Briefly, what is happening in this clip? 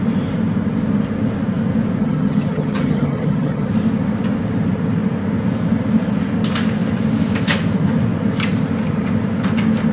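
Steady low machine hum carrying a faint steady tone.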